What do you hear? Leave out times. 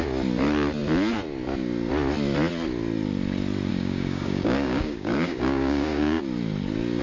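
Dirt bike engine running under load, its pitch rising and falling over and over as the throttle is opened and closed, with scattered knocks and clatter.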